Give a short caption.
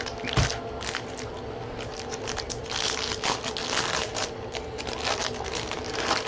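Foil wrappers of Topps Chrome baseball card packs and their cardboard box being handled and torn open.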